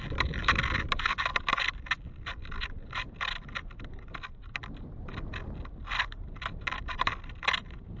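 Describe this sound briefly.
Onboard-camera audio of an MPC Red Giant model rocket flying on a C6-3 motor.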